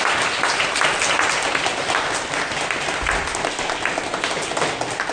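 Applause from a small crowd, with one person's claps close by and louder, keeping a steady beat of about two and a half claps a second.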